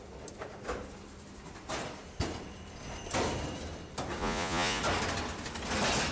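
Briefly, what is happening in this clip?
Concrete paver and block making machine cycling.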